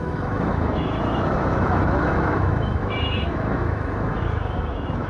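Motorcycle engine running at low speed with road noise, heard from the rider's seat. Two short high-pitched beeps come about a half and two and a half seconds in.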